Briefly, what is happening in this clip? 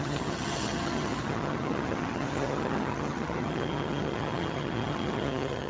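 A distant emergency-vehicle siren wailing over a steady background hiss.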